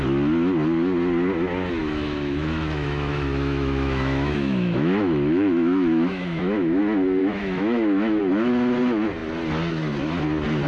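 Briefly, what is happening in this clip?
Motocross bike engine being ridden hard, revving up and backing off again and again.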